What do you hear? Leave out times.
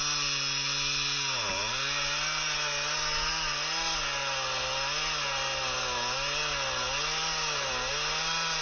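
Two-stroke Stihl chainsaw running at cutting speed, bucking an oak log. Its pitch wavers as the chain loads in the cut.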